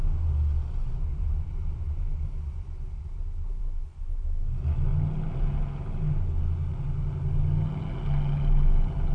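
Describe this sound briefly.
A 2014 Toyota Tundra's 4.6-litre V8 running through a stainless-steel straight-pipe exhaust that replaces the stock muffler, as the truck drives slowly.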